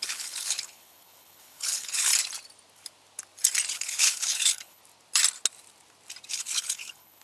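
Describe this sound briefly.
Work boots stomping on broken vintage ceramic plates.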